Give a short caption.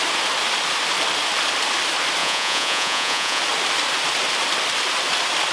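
Small waterfall splashing into a rocky pool: a steady rush of falling water.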